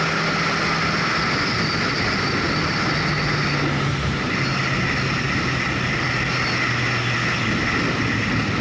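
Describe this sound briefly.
Motorcycle engine running steadily on the move, heard from on board, its pitch rising and falling a few times with throttle changes through the bends. Steady wind rush over the microphone.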